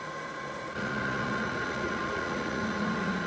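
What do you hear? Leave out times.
HDPE pipe extrusion and coiling machinery running steadily, with a few steady whining tones over a mechanical hum.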